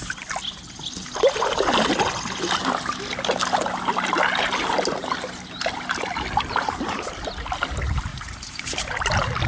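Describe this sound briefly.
A stand-up paddleboard paddle dipping and pulling through river water.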